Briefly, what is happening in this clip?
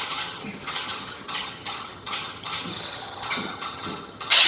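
Loaded barbell set down on the gym floor.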